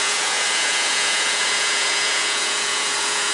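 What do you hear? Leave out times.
Handheld electric hot-air blower switched on.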